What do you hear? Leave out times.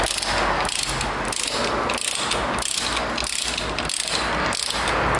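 Ratchet head of a torque wrench clicking in many quick, repeated strokes as it tightens the connecting-rod big-end nuts of a Toyota 5L engine. This is the initial torque stage, before the nuts are turned through a further 90 degrees.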